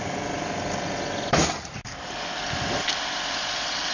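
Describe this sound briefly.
A car's passenger airbag firing.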